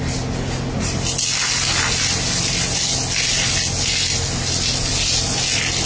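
Garden hose spraying water with an uneven hiss that starts about a second in, over a low steady hum. A low thump comes near the end.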